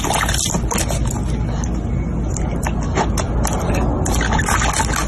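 A corgi puppy dipping its muzzle into water in a small plastic tub: irregular wet splashes, drips and lapping clicks over a low steady rumble.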